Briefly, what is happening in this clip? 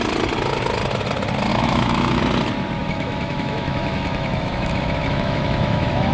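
Paramotor trike's engine and propeller running with a steady drone.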